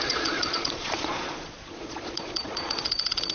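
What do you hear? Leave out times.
Spinning reel ticking in fast runs of rapid clicks while a hooked asp fights on the line.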